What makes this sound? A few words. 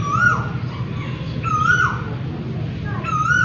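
animal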